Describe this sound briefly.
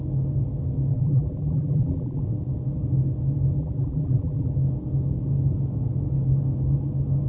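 A steady low background hum and rumble with an even drone and no separate events.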